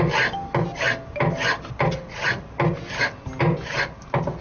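Kitchen knife slicing raw spear squid into thin ika-somen strips on a cutting board. The strokes come in a steady rhythm of about two a second, each a short scraping slice ending in a knock on the board.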